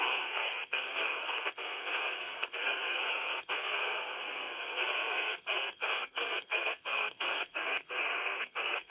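Hiss from a Quansheng UV-K6 handheld's speaker, receiving in upper sideband on the CB band with no station heard. The hiss cuts out briefly each time the frequency steps: now and then at first, then about three times a second from about five seconds in.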